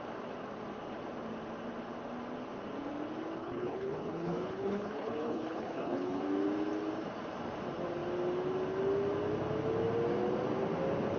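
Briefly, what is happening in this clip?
Interior running noise of an Isuzu Erga Hybrid (QSG-LV234N3) city bus.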